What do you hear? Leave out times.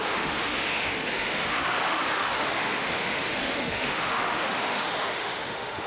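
TGV high-speed train passing at speed.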